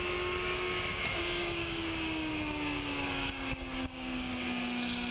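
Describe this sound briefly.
Kawasaki Z1000's inline-four engine heard onboard at racing speed. Its note climbs under acceleration, drops under braking into corners, and jumps in quick steps at the gear changes. Heavy wind rush runs underneath.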